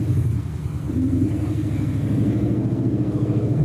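Ford Mustang's engine and exhaust giving a steady low rumble as the car rolls slowly past and pulls away at low speed.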